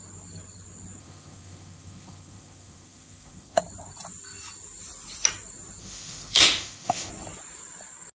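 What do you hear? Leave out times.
Light clicks and knocks of wooden-handled silicone cooking utensils being handled on a countertop, scattered and sharp.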